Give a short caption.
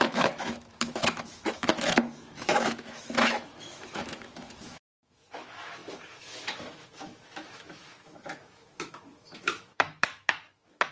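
Upholstery hand tools working on an old armchair's wooden frame and tacks: an irregular run of sharp taps, knocks and clicks, broken by a few brief silences.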